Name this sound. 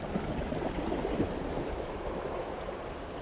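waves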